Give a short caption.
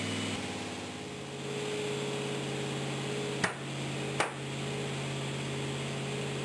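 A 383-cubic-inch stroker Holden V8, fed by a Holley 750 double-pumper carburettor, running steadily on an engine dyno after a power pull.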